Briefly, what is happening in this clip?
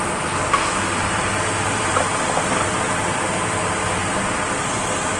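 Chopped meat and mushroom slices sizzling steadily in hot oil in a pan, with a few sharp clicks of the spatula against the pan.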